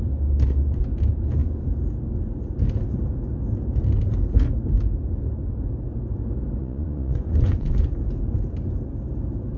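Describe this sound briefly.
A car driving on city streets: steady low engine and tyre rumble heard from inside, with scattered small knocks and clicks.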